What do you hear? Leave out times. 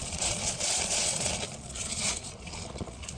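Food packaging being handled.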